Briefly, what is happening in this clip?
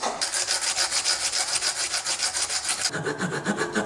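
Hand file rasping along the edge of a wooden knife handle.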